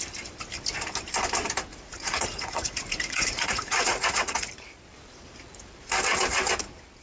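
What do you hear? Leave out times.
Ferrets lapping water from a bowl: irregular runs of quick wet clicks.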